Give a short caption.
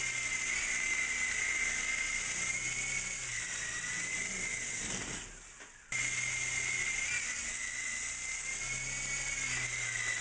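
Small electric RC model helicopter (an Apache model) in flight: a steady high motor whine that wavers slightly in pitch, over rotor hiss and a low hum.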